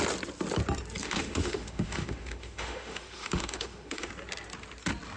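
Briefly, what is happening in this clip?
Hands rummaging through a bin of mixed household items.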